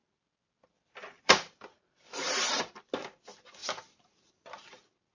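Kraft cardstock worked on a paper trimmer: a sharp knock about one and a half seconds in, then a short rasp as the blade slides through the card, followed by several light taps and rustles of the paper.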